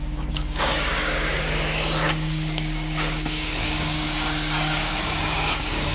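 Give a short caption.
Carpet steam-cleaning extractor wand hissing as it sprays and sucks up water, over the steady hum of the cleaning machine.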